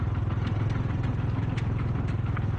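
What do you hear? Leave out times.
Single-cylinder diesel engine of a Kubota RT-120 Plus two-wheel tractor running steadily at a constant pace while it pulls a loaded trailer.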